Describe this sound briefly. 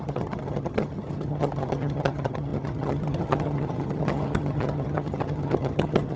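Flag fabric flapping in the wind: irregular sharp snaps and flutters over a steady low rumble of wind.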